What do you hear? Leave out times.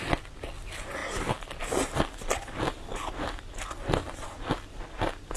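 Close-miked biting and chewing of hard, crunchy purple crystal-textured cubes.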